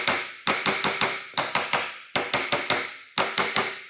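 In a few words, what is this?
mallet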